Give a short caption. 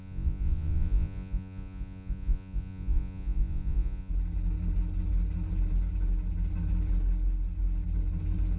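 Chevrolet mud truck's LS V8 idling steadily and loudly, heard from inside the stripped cab.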